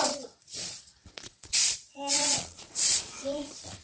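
A toddler babbling: a few short, high-pitched vocal sounds with breathy noises between them and quiet gaps.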